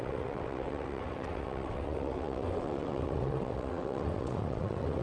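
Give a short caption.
Steady rumbling background noise with a low hum underneath and no distinct events.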